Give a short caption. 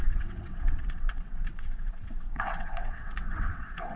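Underwater ambience heard through a diver's camera housing: a low rumble of moving water with scattered sharp clicks and crackles.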